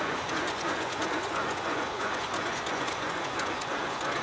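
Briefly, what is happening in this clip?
A long string of G-scale model hopper cars rolling past on track, their metal wheels clattering in a steady rapid clicking.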